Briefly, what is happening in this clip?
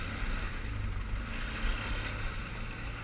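A 2003 Polaris Sportsman 500 HO 6x6 ATV's single-cylinder four-stroke engine running steadily while the machine is ridden along a dirt trail. Its speed changes now and then, with a few brief swells in level.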